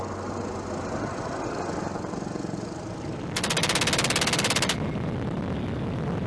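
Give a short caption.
Helicopter rotor and engine noise running steadily.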